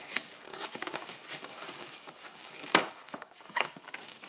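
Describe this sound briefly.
Cardboard and plastic toy packaging being opened by hand.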